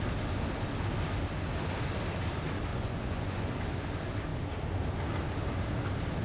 Higashiwakamiyachō, Kamigyō-ku, Kyōto-shi, Kyōto-fu, Japonia - bite of typhoon
recorded during heavy storm on a hotel balcony. building across the street is a parking lot. There are a lot of metal sheets and wires. Wind bending the sheets and roofing of the parking lot as well as swooshing in the wires. (roland r-07)
Kyōto-shi, Kyōto-fu, Japan, September 2018